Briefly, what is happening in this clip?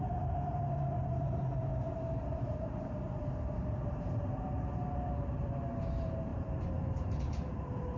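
Inside a Nuriro electric multiple-unit train slowing on its approach to a station: a steady low rumble of wheels on rail under a whine from the traction motors.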